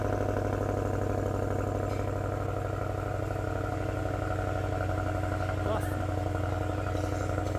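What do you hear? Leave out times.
BMW X5 M's 4.4-litre twin-turbo V8 idling steadily through its quad exhaust.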